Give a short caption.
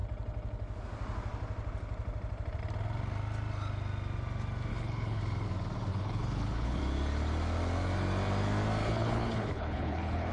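Honda Grom's small single-cylinder engine, heard from the rider's seat.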